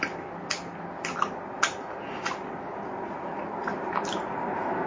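A person chewing a mouthful of sandwich with closed lips, giving irregular wet clicks from the mouth, about eight in all.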